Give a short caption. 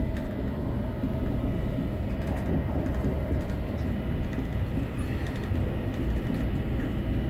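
Electric train running, heard from inside the driver's cab: a steady low rumble of wheels on rail and running gear.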